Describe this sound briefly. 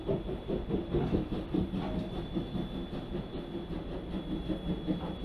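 Steam locomotive pulling away, its rhythmic exhaust chuffing and wheel noise fading as it leaves.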